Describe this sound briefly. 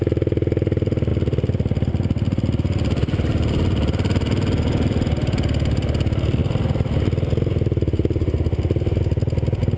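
Engine of a 650 cc single-cylinder four-stroke dual-sport motorcycle running while riding, its pitch rising and falling with the throttle.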